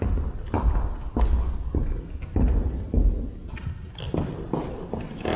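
Footsteps on a wooden floor, a little under two steps a second.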